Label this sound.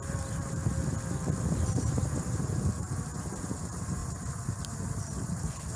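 wind noise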